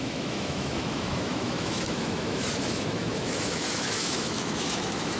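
Steady rush of surf breaking on a beach, with wind on the microphone.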